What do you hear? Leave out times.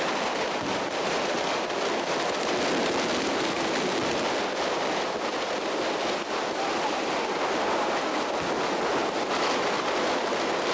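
Dense, continuous crackle of festival fireworks and firecrackers: many small bangs merging into a steady din, with no single big boom standing out.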